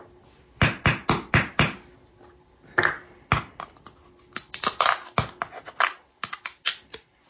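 Small plastic mica powder jar knocking and clicking against the table and its lid as it is handled, set down and opened: a quick run of about five taps about half a second in, then scattered single knocks and clicks.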